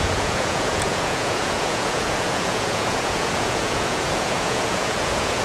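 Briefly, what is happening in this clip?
Steady rushing of a river's water crashing over rocks, an even noise with no change.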